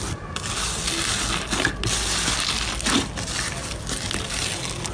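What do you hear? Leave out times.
Hands pressing and stretching a sticky, bubbly slime mixed with foam beads: a hissing crackle full of small pops and snaps.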